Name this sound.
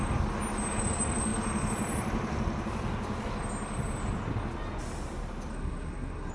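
bus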